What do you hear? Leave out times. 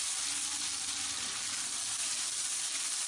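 Chopped onions, tomato purée and green chillies sizzling steadily in hot oil in a non-stick frying pan, stirred with a plastic slotted spatula.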